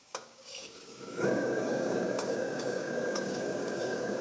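Scored squid frying in hot oil in a carbon-steel wok, stirred with a metal ladle that clicks against the pan now and then. About one and a half seconds in, a loud steady rushing sound starts suddenly and carries on.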